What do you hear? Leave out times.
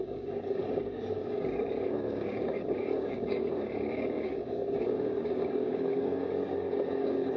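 Off-road buggy engine running steadily while driving over rough, muddy ground, heard from a camera mounted on the buggy, the engine pitch rising and falling a little with the throttle.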